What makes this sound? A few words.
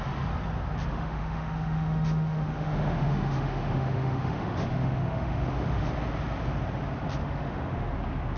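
engine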